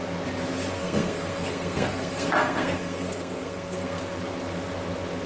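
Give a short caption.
Welder laying tack welds on sheet steel.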